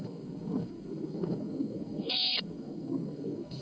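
Garbled, choppy audio from a reversed, remixed sound bank: a continuous jumble of chopped low-pitched fragments, with a brief high-pitched burst about two and a half seconds in and another starting near the end.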